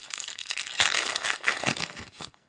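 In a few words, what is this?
card pack wrapper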